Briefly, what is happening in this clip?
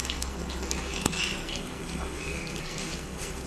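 Kittens eating dry cat food from a bowl: faint, scattered small crunches and clicks of kibble.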